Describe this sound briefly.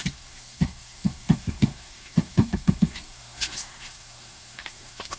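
Soft, dull taps of an ink pad dabbed onto a clear rubber stamp on an acrylic block.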